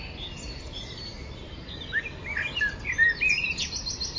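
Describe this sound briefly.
Several songbirds singing over one another.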